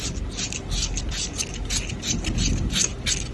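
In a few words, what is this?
rubbing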